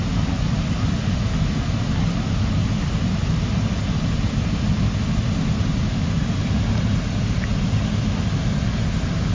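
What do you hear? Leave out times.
Steady rushing outdoor noise with no distinct events.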